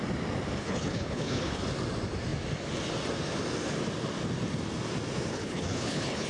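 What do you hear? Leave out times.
Caspian Sea surf breaking and washing up a sandy beach in a steady rush, with wind blowing across the microphone.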